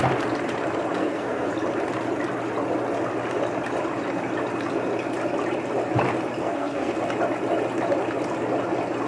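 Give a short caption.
Steady rush of running water in a fish tank, with a few brief splashes as a hand moves through the water.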